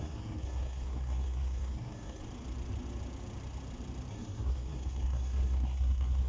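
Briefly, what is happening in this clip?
Diesel engine of a TransPennine Express Class 185 multiple unit giving a steady low rumble as the train runs slowly away.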